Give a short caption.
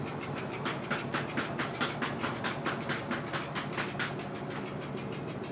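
A motor-driven machine running steadily with a low drone.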